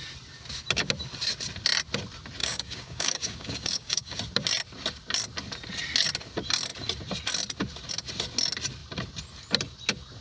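Rapid, irregular mechanical clicking and clattering from hands-on work at the truck's dash.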